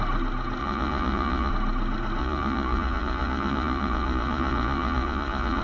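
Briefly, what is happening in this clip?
Motorcycle engine running as the bike slows.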